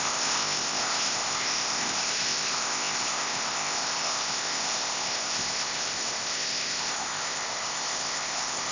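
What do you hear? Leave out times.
Steady, loud hiss of gas burner flames and glass-forming machinery in a glassworks.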